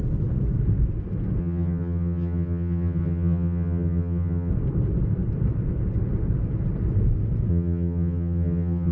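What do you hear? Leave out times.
Steady engine and road noise heard inside a moving car's cabin, its tyres running on a wet road surface.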